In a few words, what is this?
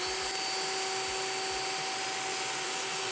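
electric drill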